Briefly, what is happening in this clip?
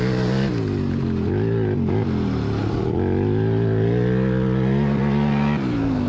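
Sur-Ron electric dirt bike ridden hard on a dirt track while chasing a modified Power Wheels 4x4, the drive pitch rising and falling again and again with throttle and speed.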